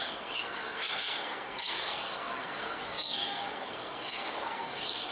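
Birds chirping, with short high calls every second or so over faint outdoor background noise.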